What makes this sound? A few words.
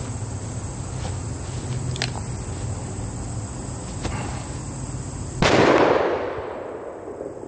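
revolver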